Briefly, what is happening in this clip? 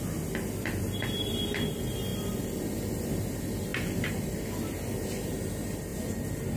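Kitchen knife cutting through a soft baked cake on a plate: faint rubbing as the blade is drawn through.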